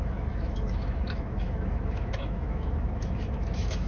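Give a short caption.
Steady low hum of a car idling, heard inside the cabin, with scattered crunching and chewing from bites of fried avocado in several short clusters.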